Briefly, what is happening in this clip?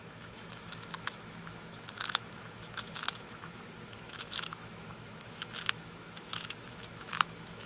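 Long-haired Syrian (teddy bear) hamster gnawing a cracker.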